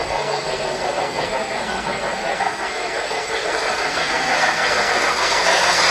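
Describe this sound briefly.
Lionel O-gauge model trains running on three-rail track: a steady rolling rumble and whir of wheels and motors.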